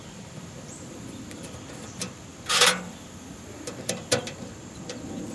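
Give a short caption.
A few light clicks and taps as a hex key is fitted into and turns a small stainless cap screw on a mailbox flag's pivot.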